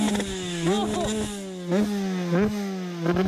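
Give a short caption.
Two-stroke single-cylinder engine of a carburetted TM SMR 125 supermoto revved hard.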